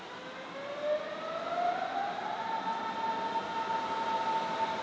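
Berlin S-Bahn class 481/482 electric train pulling away: its traction drive gives a whine of several tones that climbs in pitch for about two seconds as the train gathers speed, then holds a steady pitch.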